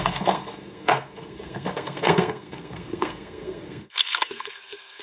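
Sharp clicks and knocks, a few in the first four seconds, as the door of a RAID drive enclosure is pressed back on and the case is handled; after that only faint light ticks.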